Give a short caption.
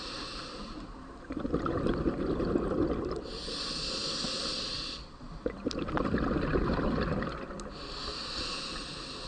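Scuba regulator breathing: a short hiss on each inhale.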